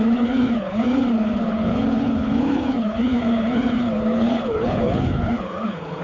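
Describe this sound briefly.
FPV racing quadcopter's four Emax RB2205 2300KV brushless motors spinning 5-inch tri-blade props, a loud buzzing whine whose pitch wavers up and down constantly with throttle.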